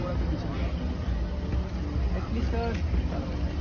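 Car engine idling close by, a low steady rumble, with voices calling out over it near the end.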